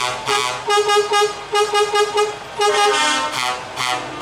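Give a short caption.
Truck air horns sounding in many short, rapid toots, some at a lower pitch.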